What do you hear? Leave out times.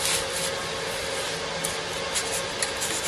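Work gloves rustling and rubbing as they are pulled on, and gloved hands handling the bench grinder, with a few faint small clicks.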